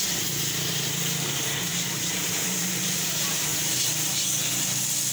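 Water jet from a hose spraying onto a motorcycle, a steady hiss, over a steady motor hum.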